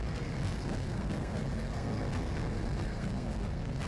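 Cement hopper wagons of a freight train rolling past close by: a loud, steady rumble with occasional short clicks from the wheels.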